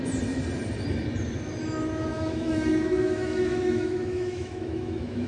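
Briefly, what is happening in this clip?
PKP Intercity passenger coaches rolling along the platform, with steady wheel-and-rail rumble.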